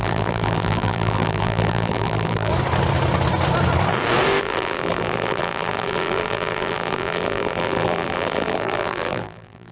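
Mopar muscle car's V8 running rough and loud at the drag strip. About four seconds in, it is revved up and held at high rpm with a steady, even engine note, as in a burnout. Near the end it cuts off suddenly as the throttle is released.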